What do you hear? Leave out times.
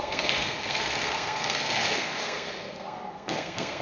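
Airsoft guns firing rapid bursts in a large, echoing indoor hall.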